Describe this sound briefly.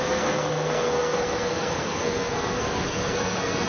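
Passenger coaches of a departing intercity train rolling past behind an EP09 electric locomotive: a steady rumble and hiss of wheels on rail, with a steady mid-pitched tone running through it.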